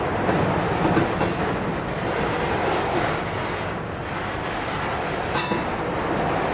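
CSX diesel locomotives and hopper cars of a freight grain train rolling past with a steady rumble, with a few clicks of wheels over the rails. A short wheel squeal comes about five and a half seconds in.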